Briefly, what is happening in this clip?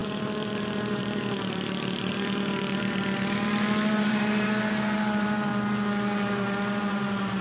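Toro Personal Pace self-propelled walk-behind lawn mower running steadily under load while cutting tall, weedy grass, its engine pitch wavering slightly as the load changes.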